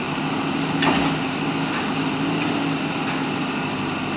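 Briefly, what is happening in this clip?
Diesel engine of a JCB backhoe loader running steadily at one pitch while the backhoe works rubble.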